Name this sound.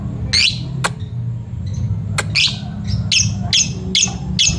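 lovebird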